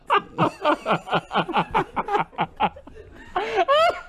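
A man laughing hard in quick rhythmic bursts, breaking into high-pitched squeals near the end.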